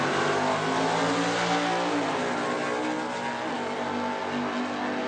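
Two drag-racing cars, one the HB Holden Torana, launching off the line and accelerating hard down the strip, their engines' pitch climbing and dropping back about two seconds in.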